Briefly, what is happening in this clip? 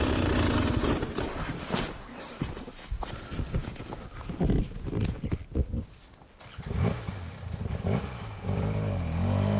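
KTM 300 XC-W two-stroke single-cylinder dirt bike engine running under a rising and falling throttle as it is ridden over a rough trail.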